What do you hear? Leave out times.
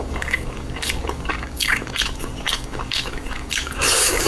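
Close-miked eating: a glazed, browned piece of meat being bitten and chewed, with many sharp crunches.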